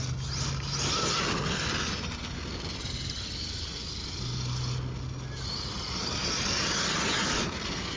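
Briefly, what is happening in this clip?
Arrma Kraton 8S electric RC monster truck running.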